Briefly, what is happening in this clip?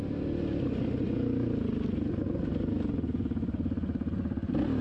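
Sport quad engine being ridden hard on a dirt trail, revving up and down again and again with the throttle, with rattles and knocks from the quad over rough ground.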